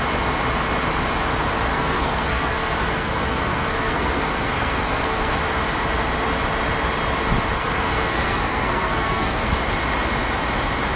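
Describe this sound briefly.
Steady running hum of a fire-service aerial ladder truck.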